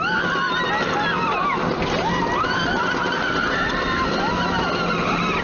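Several riders screaming in long, overlapping rising-and-falling cries over the steady rumble of a steel roller coaster train running through its track.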